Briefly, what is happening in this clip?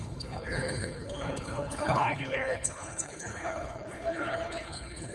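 Basketball dribbled on a hardwood gym floor during play, with voices calling out across the large gym.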